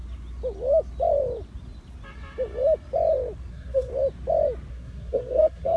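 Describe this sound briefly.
Spotted dove cooing: low coos in quick pairs, repeated in runs with two short breaks.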